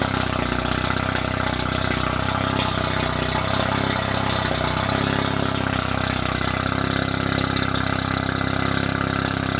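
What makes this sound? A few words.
car engine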